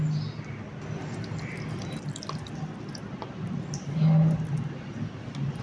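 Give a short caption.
Soft wet squishing and dripping of thick cream, soaked sago pearls and mango purée being spooned and spread in a glass bowl with a silicone spatula, with scattered small clicks of the spatula against the glass.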